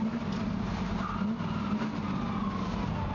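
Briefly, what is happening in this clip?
Car doing a burnout, heard from inside the cabin: the engine revs hard with its pitch climbing, over a loud hiss of spinning tyres, in two long pulls with a brief dip between.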